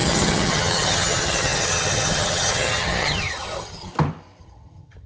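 Miter saw finishing a cut through three stacked plywood pieces, then the blade spinning down with a falling whine. A single knock comes about three and a half seconds in.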